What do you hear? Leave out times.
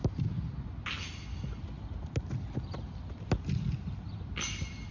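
A football being kicked repeatedly on artificial turf.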